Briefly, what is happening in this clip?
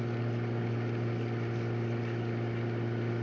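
A vehicle's engine running steadily while under way, under a constant rushing noise.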